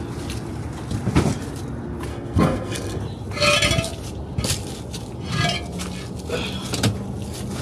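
Hollow concrete cinder blocks being picked up and set down, knocking and scraping against each other in a series of hard clunks; the loudest knock comes about two seconds in.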